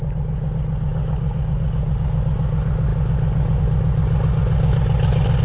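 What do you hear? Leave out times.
Class 50 diesel locomotives, English Electric 16-cylinder engines throbbing under power, hauling a train past.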